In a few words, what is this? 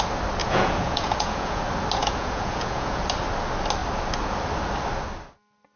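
computer keyboard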